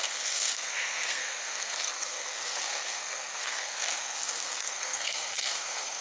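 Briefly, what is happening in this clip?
Leaves and stems rustling and snapping irregularly as gloved hands pick through low undergrowth, with a steady high hiss in the background.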